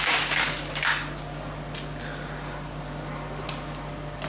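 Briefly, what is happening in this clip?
Oreo cookies snapped and crumbled by hand, crisp crunching and cracking.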